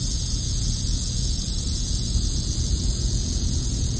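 Outdoor ambience: a steady high-pitched insect chorus over a low rumble.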